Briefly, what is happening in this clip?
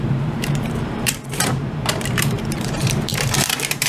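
Plastic wrapper of an LOL Surprise ball being ripped open along its zip tear strip.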